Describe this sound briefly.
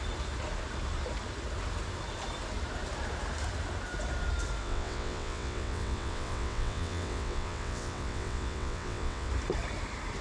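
Small rocky river flowing steadily over stones, with a low rumble underneath.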